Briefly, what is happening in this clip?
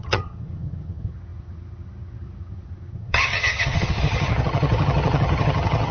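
Yamaha XT660Z Ténéré's single-cylinder engine running.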